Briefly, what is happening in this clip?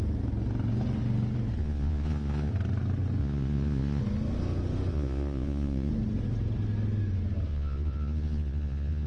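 ATV engine running under changing throttle.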